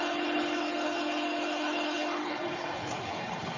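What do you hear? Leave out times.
Ottawa Senators arena goal horn sounding after a goal.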